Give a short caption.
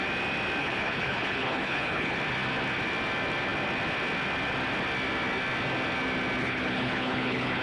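Electric motor and propeller of a ParkZone Super Cub RC plane running steadily in flight, picked up loud by a camera mounted on the plane, with a rushing noise.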